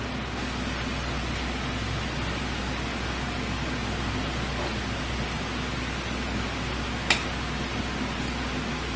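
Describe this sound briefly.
Steady drone of kitchen ventilation with a low hum, broken by a handful of sharp clinks of ceramic bowls and utensils as broth is served from a wok into the bowls.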